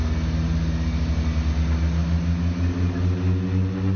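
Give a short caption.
Twin Otter's two Pratt & Whitney Canada PT6A turboprop engines and propellers heard from inside the cockpit.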